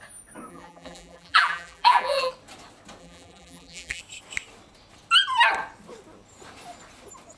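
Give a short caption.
Yellow Labrador Retriever puppies whining and yipping, short high gliding calls from several pups.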